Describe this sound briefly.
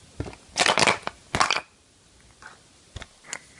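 Hollow plastic toy egg being pried open by hand: a few light taps.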